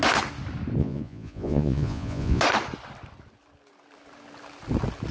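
Two pistol shots about two and a half seconds apart, each a sharp crack with a short echo tail.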